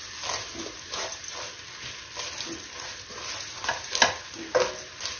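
Vermicelli sizzling faintly in melted butter as it toasts toward golden, stirred with a wooden spoon in a stainless steel saucepan. The spoon scrapes and taps against the pan at irregular intervals, loudest a little past three and a half seconds in.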